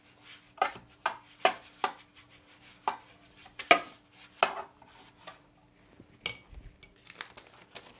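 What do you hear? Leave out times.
Metal cake pan knocking and scraping on the table while butter is rubbed around its inside: a string of irregular sharp taps.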